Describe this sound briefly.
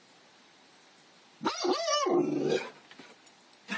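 A dog barking in three bouts.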